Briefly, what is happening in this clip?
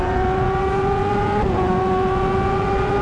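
Kawasaki ZX-10R sportbike's inline-four engine accelerating hard.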